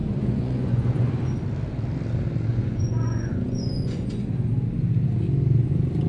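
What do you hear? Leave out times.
Street traffic noise: motor vehicle engines running steadily with a low hum.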